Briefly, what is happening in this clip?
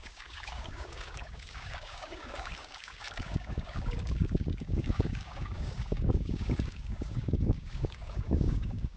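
Water sloshing and splashing in a plastic tub as a dog is washed by hand.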